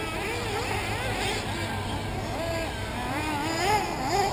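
Several 1/8-scale nitro RC buggy engines racing, their high-pitched whine rising and falling over and over as the cars rev and lift through the corners. The buzz is loudest just before the end.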